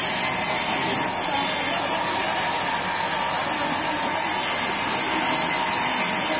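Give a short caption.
Sawmill band saw running and ripping timber lengthwise: a steady, loud hiss with a high-pitched edge.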